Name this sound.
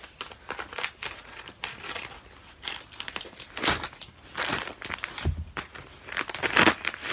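plastic package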